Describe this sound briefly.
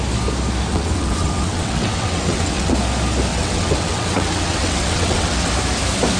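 Steady rush of a rock waterfall cascading into a pond, under a low hum, with a faint repeated beep early on and a few light knocks.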